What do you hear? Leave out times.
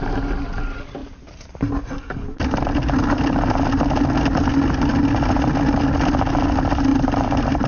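Electric motor and gearbox of a scale RC truck running steadily, a constant whine over a rumble of plastic tyres and chassis on rough concrete, heard up close from a camera mounted on the truck.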